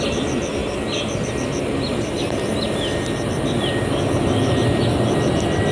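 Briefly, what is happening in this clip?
Insects chirping in regular quick pulse groups and birds giving short falling calls, over the faint, slowly growing rumble of a distant Airbus A320 airliner on final approach.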